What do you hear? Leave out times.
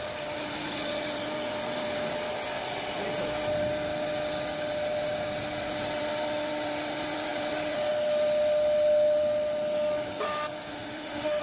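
CNC router spindle running with a steady high whine while its bit cuts grooves into laminated MDF board, with the hiss of the cut swelling and easing as the bit moves along the pattern.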